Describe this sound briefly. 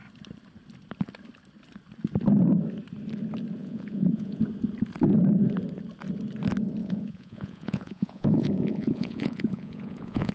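Muffled underwater rumbling and sloshing from water moving around a phone held below the surface while snorkelling, with irregular swells and scattered sharp clicks of handling.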